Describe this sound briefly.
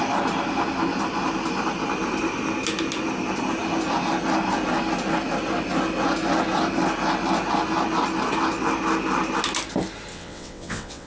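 Handheld gas torch burning with a steady hiss as it is passed over wet acrylic pour paint to pop air bubbles.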